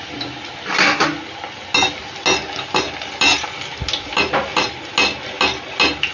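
Battered paneer pakoras deep-frying in hot oil in a metal kadhai, sizzling steadily. From about half a second in, a perforated metal slotted spoon clinks and scrapes against the pan about twice a second as the pakoras are stirred and turned.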